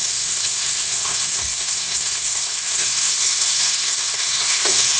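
Bacon sizzling in a hot non-stick skillet as more pieces are laid in: a steady frying hiss that grows slightly louder near the end.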